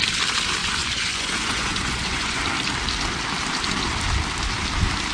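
Garden hose spraying a stream of water onto leafy vines and soil: a steady splashing hiss.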